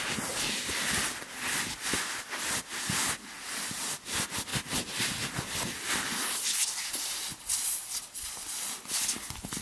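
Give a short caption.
Close-miked ASMR hand sounds: palms and fingers rubbing and brushing right at the microphone, an irregular rustle broken by many crisp little clicks and crackles.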